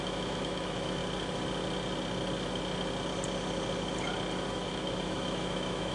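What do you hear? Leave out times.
A running machine's steady hum and whir, several unchanging tones over a faint hiss.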